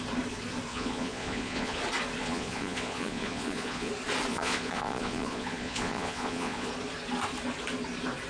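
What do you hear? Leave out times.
Light rustling and a few sharp little taps from hands tying pieces of smoked meat and leaf-wrapped bundles with thin bamboo ties. Underneath runs a steady hiss with a low hum.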